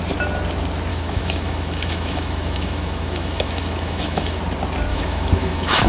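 Hands folding and pressing a soft ball of bread dough, working in chopped onion and parsley: quiet sticky squishes and small clicks, with one louder thump near the end.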